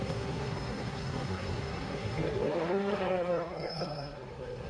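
Suzuki GSX-R 1000's inline-four through a loud aftermarket exhaust, running with a steady low drone, then revving up about two and a half seconds in, its pitch rising and then easing off.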